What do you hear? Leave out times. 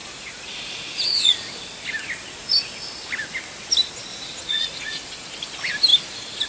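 Small birds chirping, many short high notes and quick falling calls scattered irregularly throughout, over a steady outdoor background hiss.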